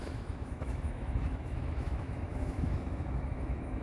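Steady low outdoor background rumble with no distinct event standing out.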